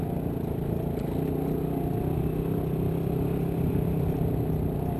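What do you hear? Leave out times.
Motorcycle engine running at low speed on a rocky dirt trail.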